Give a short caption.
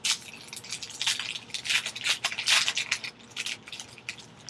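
Handling of a cardboard trading-card box, with a few sharp clicks and taps.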